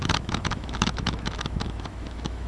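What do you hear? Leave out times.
Bicycle rolling along an asphalt path: wind on the microphone with a rapid, irregular stream of clicks and rattles from the bike over the path surface.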